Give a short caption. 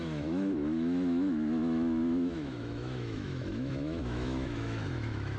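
2023 KTM 450 SX-F single-cylinder four-stroke motocross engine revving hard and backing off again and again, its pitch climbing and falling with throttle and gear changes, heard from the rider's helmet camera.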